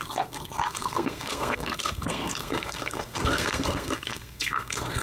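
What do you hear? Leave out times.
Close-miked chewing of a mouthful of steamed shellfish: wet mouth sounds with many small clicks and crunches, easing off briefly a few times.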